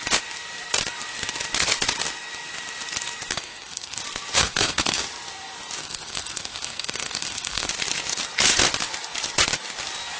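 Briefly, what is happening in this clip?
Masking tape pulled off the roll and torn into strips: a run of sharp, irregular crackles and snaps.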